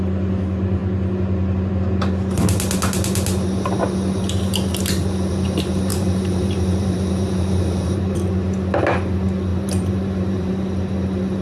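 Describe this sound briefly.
Kitchen work: scattered clinks and taps of dishes and utensils over a steady electrical hum.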